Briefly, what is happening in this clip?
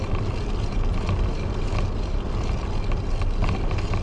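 Steady wind on the microphone and tyre noise from a bicycle riding along a paved path, heaviest in the low rumble.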